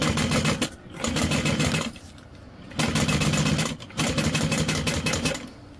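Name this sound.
sewing machine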